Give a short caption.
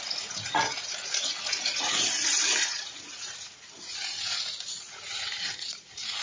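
Water pouring in a steady stream into potato curry in a wok.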